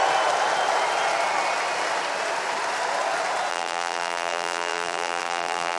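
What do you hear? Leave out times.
Large concert-hall audience applauding and cheering.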